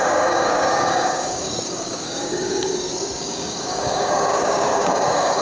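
Yucatán black howler monkeys roaring: a rough, rasping chorus that eases off a little in the middle and swells again near the end.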